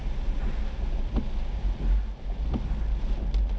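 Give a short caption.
A car driving through heavy rain, heard from inside the cabin: a steady, deep rumble of road and wind, with rain striking the windshield.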